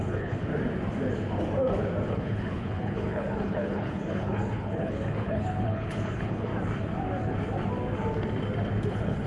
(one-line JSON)
{"title": "Centrum Handlowe Turzyn, Szczecin, Poland", "date": "2010-09-29 12:38:00", "description": "Ambiance inside supermarket.", "latitude": "53.43", "longitude": "14.53", "altitude": "17", "timezone": "Europe/Warsaw"}